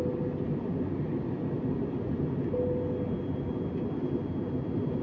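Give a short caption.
Steady cabin noise of a jet airliner in flight, the engine and air rush heard from a window seat.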